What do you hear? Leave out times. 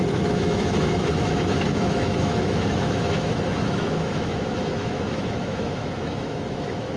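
GB Railfreight Class 92 electric locomotives passing, a steady electrical whine of several tones over the rumble of wheels on rail.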